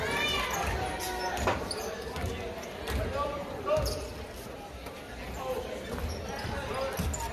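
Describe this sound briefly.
Basketball game in a gymnasium: a ball bouncing on the hardwood court in repeated sharp knocks, with spectators' voices and shouts echoing through the hall.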